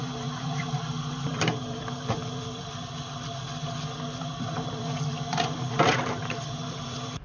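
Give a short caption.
A toothbrush scrubbing a rusty, paint-cracked metal license plate: rapid rasping back-and-forth strokes of bristles on metal, with a few sharper clicks.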